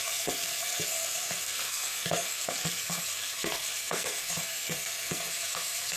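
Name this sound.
frying vegetables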